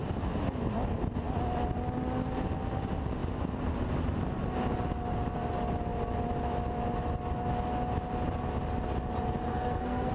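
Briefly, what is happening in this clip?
Motorcycle engine running at highway speed, its note slowly rising and falling in pitch with the throttle, under a heavy rush of wind on the microphone.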